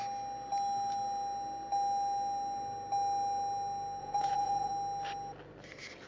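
A Toyota RAV4's dashboard warning chime dinging five times, about 1.2 seconds apart. Each ding is a clear mid-pitched tone that fades slowly until the next one. The chiming stops about five and a half seconds in.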